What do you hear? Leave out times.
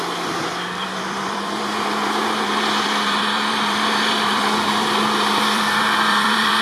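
Off-road 4x4 SUV engine held at high revs under full throttle, the pitch creeping slowly upward as it accelerates. Tyres churning through water and deep sand add a rushing noise.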